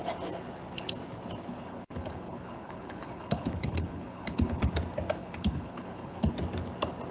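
Irregular keystrokes and clicks on a computer keyboard, thickest in the middle, over a faint steady hum.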